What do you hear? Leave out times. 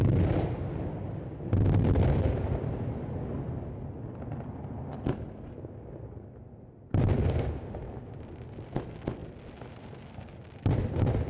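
Daytime fireworks fired from a barge.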